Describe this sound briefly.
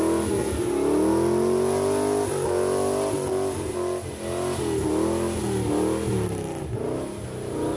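Engine of a Toyota FJ40-based rock-crawling buggy revving up and down in repeated surges as the buggy climbs over rocks.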